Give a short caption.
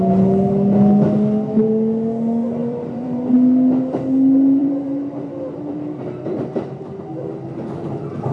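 Kintetsu 1026 series electric train's Hitachi GTO-VVVF inverter and traction motors whining as the train accelerates, several tones rising together in pitch.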